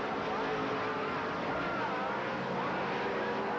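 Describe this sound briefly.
Several dirt late model race cars at speed, their engines overlapping in a steady drone, with each engine's pitch drifting up and down as the cars lift and accelerate.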